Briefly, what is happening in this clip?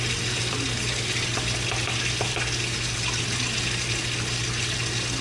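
Light clicks and knocks from a powdered baby formula tin and baby bottle being handled while a feed is made up.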